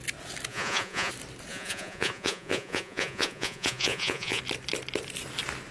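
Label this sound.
hammer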